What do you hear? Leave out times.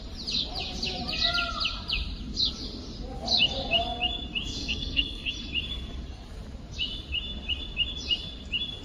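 Small birds chirping and trilling.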